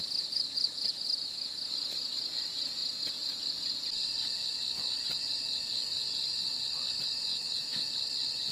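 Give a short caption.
A steady, high-pitched chorus of insects.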